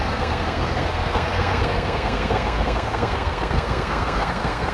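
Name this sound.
ambient noise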